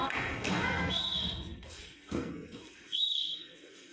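Kicks landing on a handheld taekwondo kick pad: two sudden thuds in the second half, the second coming with a short high-pitched squeak. Voices are heard in the first second.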